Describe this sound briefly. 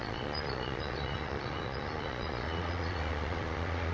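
The low, steady drone of a 1972 inland cargo ship's 1014 hp Caterpillar diesel engine as the vessel sails past, over a broad rushing noise.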